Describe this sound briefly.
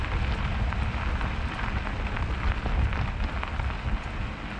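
Bicycle tyres rolling over a snowy road: a steady rushing hiss with faint scattered crackles, over a low, uneven rumble of wind on the microphone.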